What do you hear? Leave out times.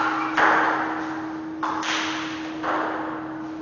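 Table tennis ball clicking back and forth between the bats and the table in rallies, with short pauses between points. There are a few short high squeaks along with the clicks.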